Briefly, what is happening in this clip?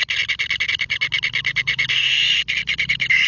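Kingfisher nestlings begging in their burrow nest: a loud, continuous, harsh rasping chorus broken into rapid pulses, while the chicks are fed rats.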